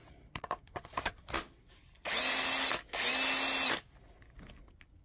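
Hilti cordless power tool triggered twice in quick succession, its motor whining up to speed for under a second each time on the freshly balanced battery. A few clicks and knocks of handling come first.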